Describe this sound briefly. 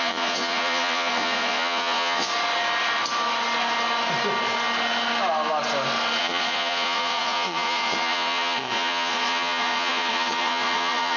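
Popcorn vending machine running mid-cycle: a steady, unchanging motor and fan hum, with a strong low tone under a whine of many higher tones.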